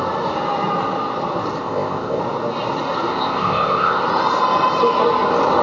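Quad roller skate wheels rolling on a hard sports-hall floor, a steady rumble mixed with the voices of a crowd in a large hall, growing a little louder toward the end.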